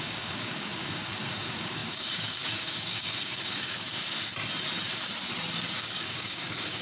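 Hot oil sizzling in a stainless steel wok; a spoonful of tomato puree drops in about one and a half seconds in and the sizzle jumps to a louder, steady hiss.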